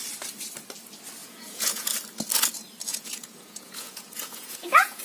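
Soft rustling and scraping handling noises, with a few brief louder scuffs, and a short rising chirp near the end.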